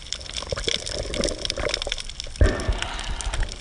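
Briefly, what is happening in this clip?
Underwater sound recorded through the camera: a low, uneven water rush with irregular sharp clicks and cracks, a few of them much louder than the rest.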